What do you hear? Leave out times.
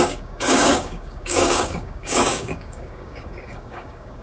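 A person slurping ramen noodles.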